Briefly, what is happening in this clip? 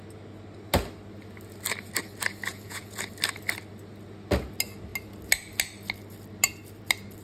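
Large kitchen knife chopping raw beef fillet on a wooden cutting board.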